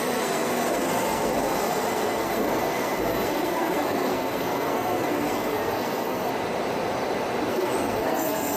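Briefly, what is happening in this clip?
E2 series Shinkansen pulling in slowly, its traction-motor whine and wheels on the rails loudest as the front cars pass. The whine sinks in pitch and the sound eases as the train decelerates.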